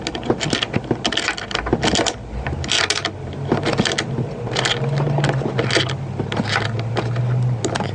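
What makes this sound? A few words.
furniture assembly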